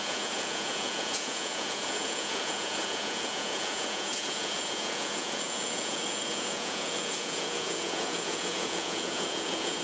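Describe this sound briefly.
Fameccanica FNL sanitary napkin production line running: a loud, steady machine noise with two high, steady whines and a few faint clicks.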